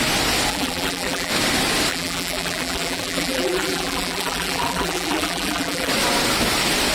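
Steady splashing and rushing of water running down a stepped indoor cascade fountain.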